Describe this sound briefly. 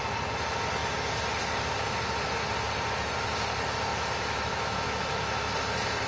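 Mobile crane's diesel engine running steadily while it holds and hoists a tower-crane jib section, a low rumble with a steady whining tone above it.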